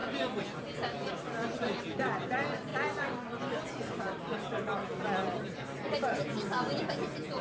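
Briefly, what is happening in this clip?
Indistinct chatter of many people talking at once in a large hall, with no single voice standing out.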